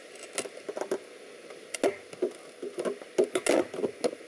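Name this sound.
clicks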